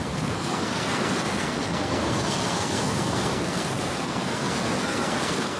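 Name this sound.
sea waves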